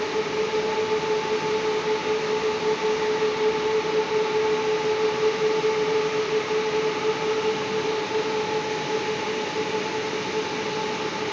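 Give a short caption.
Steady running noise of industrial machinery: a broad even hiss with a constant mid-pitched hum and a fainter one an octave above, unchanging throughout.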